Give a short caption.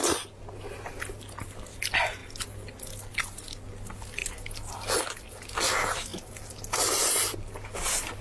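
Close-miked eating sounds: biting into and chewing a large piece of braised meat.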